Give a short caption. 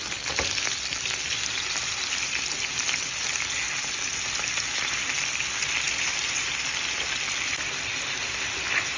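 Chicken breast pieces sizzling steadily in hot oil in a frying pan, with a few light clicks of metal tongs turning them.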